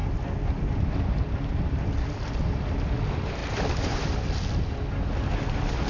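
Wind buffeting the microphone, a continuous low rumble with a rushing hiss, over wind-driven lake water.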